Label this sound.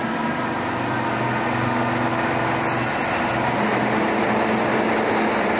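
fire truck siren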